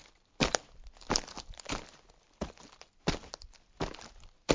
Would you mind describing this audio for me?
Sound effects > Human sounds and actions
Warlking on dry bark crunch (woody gravel) XY 2
Subject : Hand held recording of me walking on some tree bark and dusty ground in a barn where we keep the wood. Date YMD : 2025 04 22 Location : Gergueil Indoor, inside a barn where we keep the wood. Hardware : Tascam FR-AV2 Rode NT5 XY mode. Weather : Processing : Trimmed and Normalized in Audacity.
foot, foot-steps, FR-AV2, NT5, Rode, Walking, woody